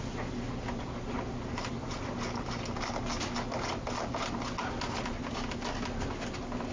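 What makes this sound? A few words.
screwdriver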